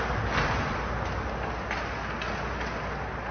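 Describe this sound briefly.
Ice hockey game sound: a steady wash of rink noise with a low hum, broken by a handful of sharp clacks of sticks, puck or boards.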